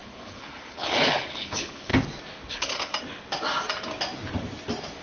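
Scattered sharp clicks and clatters of small hard objects knocking on a tabletop, with a short rustle about a second in.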